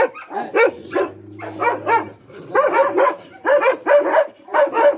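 Dogs barking over and over in quick runs of two to three barks a second, with a short lull about two seconds in.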